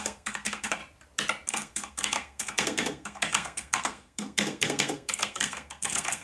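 Typing on a Kmart mechanical backlit gaming keyboard with blue switches: a rapid, irregular stream of clicky keystrokes.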